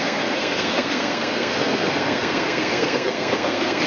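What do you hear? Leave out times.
Double-stack intermodal freight train rolling past close by: the steady, continuous noise of its cars' wheels running over the rails.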